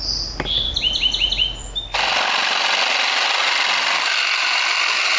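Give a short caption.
A few bird chirps.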